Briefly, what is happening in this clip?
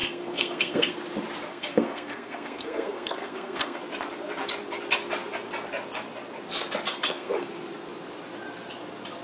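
Small dog panting as it moves about, with many sharp clicks and a couple of short whimpers.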